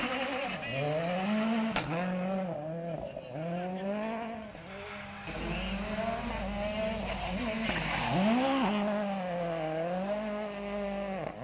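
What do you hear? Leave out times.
Ford Fiesta RRC rally car's engine revving hard and repeatedly, its pitch climbing under acceleration and dropping sharply at each gear change or lift, with tyres squealing as the car slides through corners.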